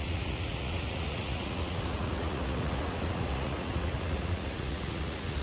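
Steady rushing noise of fast, high water pouring through a dam's spillway, with a deep rumble underneath.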